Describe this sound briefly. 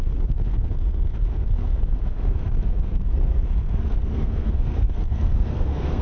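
Strong wind buffeting the microphone on the open deck of a moving ferry: a loud, steady low rumble.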